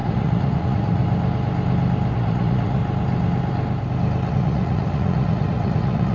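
Diesel engine of a John Deere utility tractor idling steadily.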